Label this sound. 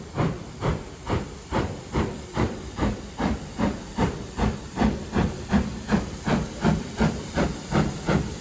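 steam locomotive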